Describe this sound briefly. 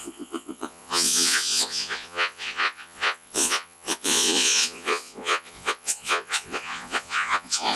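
Close-miked eating sounds.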